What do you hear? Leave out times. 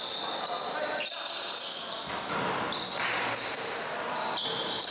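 Basketball game in an echoing gymnasium: the ball bouncing on the court, sneakers squeaking in short high chirps, and players' voices calling out throughout.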